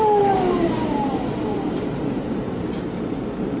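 A 286 desktop PC switched off with a click, then a falling whine as its MiniScribe 8051A hard drive spins down, fading out over about two seconds.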